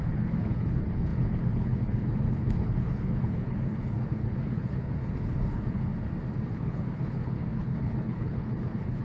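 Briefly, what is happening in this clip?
Steady in-cabin road noise of a car driving at an even speed: a low, unbroken rumble of engine and tyres.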